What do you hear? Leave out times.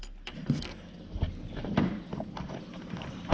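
Irregular knocks, taps and rubbing of a camera being handled and repositioned.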